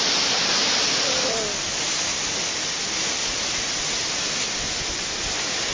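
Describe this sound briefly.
Steady rushing roar of the Reichenbach Falls waterfall.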